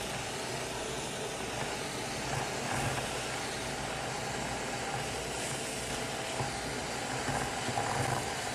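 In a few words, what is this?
vacuum cleaner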